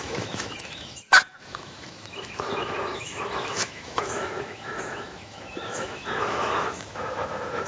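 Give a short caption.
A wild turkey calls in a run of repeated bursts, with a few sharp clicks among them.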